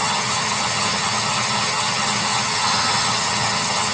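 Handheld hot-air dryer blowing steadily with a low motor hum and a faint high whine, drying freshly stencilled chalk paste so it won't smear.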